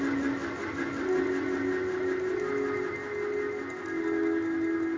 Six notes played on a pad, for a distorted, granular effect.